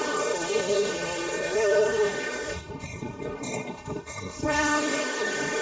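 Diesel locomotive's air horn, heard from the cab, sounding two long blasts with a short break between; the second runs on past the end. Two long blasts as the train nears a road crossing is the opening of the standard grade-crossing signal.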